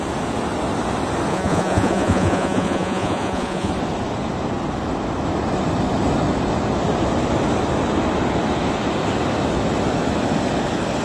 Soundscapes > Nature
The Sea on a Winter Night
Recorded on the 22nd November 2025 at Bowleaze Cove in Weymouth, Dorset. Captured with a Google Pixel phone.